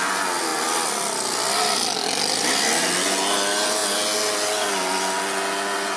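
Toyan FS-S100 four-stroke single-cylinder overhead-cam engine running hard in an RC car, its pitch rising and falling with the throttle. Near the end it gives several quick throttle blips.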